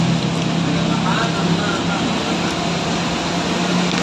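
Steady low motor hum, with faint voices in the background and a sharp click at the very start.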